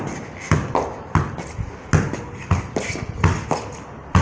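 Soccer ball being juggled: a string of dull thuds as it is struck by foot and head, unevenly spaced at about two a second.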